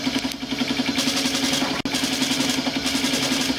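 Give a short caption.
Built-in printer of an evidential breath-alcohol test instrument printing the result ticket.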